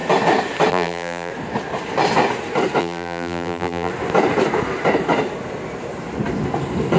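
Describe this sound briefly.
MTA R46 subway train pulling into a station and slowing to a stop, its wheels clattering over the rail joints in a fast, uneven run of clicks.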